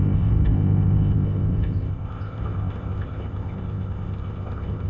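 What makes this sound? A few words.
outboard motor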